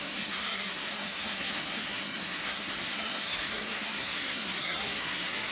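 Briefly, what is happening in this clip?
Heavy rain falling, an even steady hiss, with the low running of truck engines beneath it.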